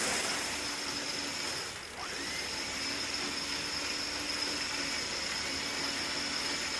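Boat's winch running steadily under load as it hauls a heavy ghost net of tangled fishing net and rope up out of the sea. There is a short break about two seconds in.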